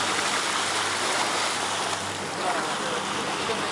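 Rushing, splashing water churned up alongside a moving boat, steady throughout, with a low steady hum from the boat's engine underneath.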